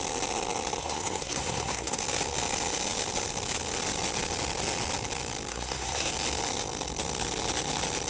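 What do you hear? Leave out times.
MIG welding arc from a TOPGUN MIG 315VS three-phase welder, set to about 22.5 volts with 1 mm solid wire, laying a bead on 20 mm-thick steel plate. The arc runs steadily without a break.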